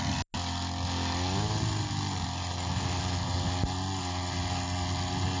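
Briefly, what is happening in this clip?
Wheeled trolley brushcutter's 52 cc two-stroke engine running at high speed while its cutter clears dry grass.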